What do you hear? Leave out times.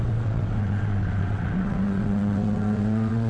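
BMW E36 race car engine heard on board at full effort, its pitch repeatedly climbing under acceleration and dropping through gear changes and braking.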